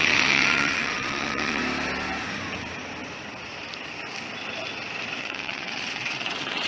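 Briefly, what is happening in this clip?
Street traffic: a car drives past close by.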